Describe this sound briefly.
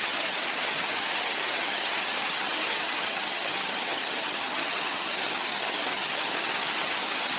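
Close small waterfall: water pouring and splashing over rock ledges in a steady rushing hiss.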